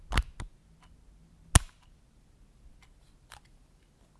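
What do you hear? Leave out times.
Various on/off switches being pressed.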